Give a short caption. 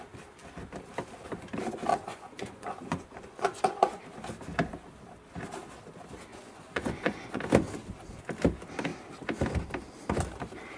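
Quarter-inch drive ratchet clicking in short runs as the heater assembly's nuts and bolts are tightened, mixed with scattered knocks and clatter of the socket and parts being handled.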